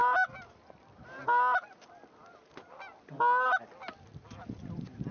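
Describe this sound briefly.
Canada goose honks and clucks, loud, in quick runs of short calls.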